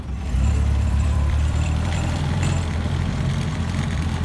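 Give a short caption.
The 1922 Essex Coach's four-cylinder engine running as the car drives along, heard from inside the cabin as a steady low drone.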